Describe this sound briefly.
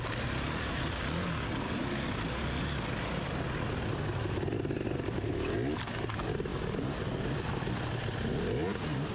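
Off-road dirt bike engine running at low revs.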